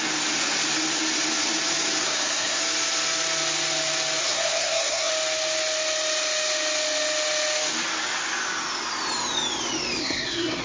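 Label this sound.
power drill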